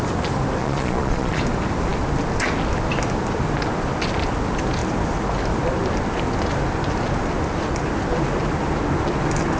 Berlin: Vermessungspunkt Friedelstraße / Maybachufer - Klangvermessung Kreuzkölln ::: 04.01.2012 ::: 01:46
Berlin, Germany, 4 January, 01:46